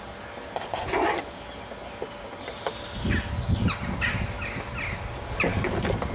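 Old Brill push reel mower being handled and set rolling on grass: scattered sharp metallic clicks and knocks about a second in and again near the end, with a run of short, high, falling squeaks in the middle.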